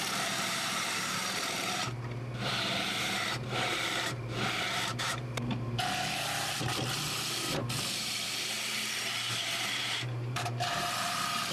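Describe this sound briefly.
A turning gouge cutting into a bowl blank spinning on a wood lathe: a steady hiss of shavings peeling off the wood.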